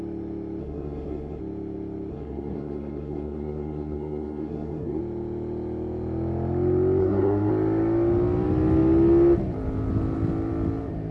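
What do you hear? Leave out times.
2023 Benelli 752S's 754 cc parallel-twin engine and exhaust under way.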